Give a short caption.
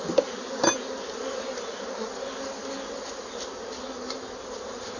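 A swarm of honeybees buzzing steadily in a low hum around an open hive.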